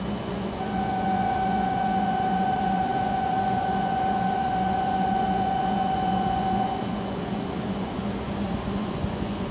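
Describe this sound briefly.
A W7 series Shinkansen trainset standing at the platform, its equipment humming steadily.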